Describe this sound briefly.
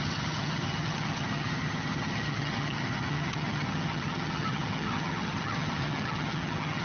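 Steady low rumble of outdoor background noise.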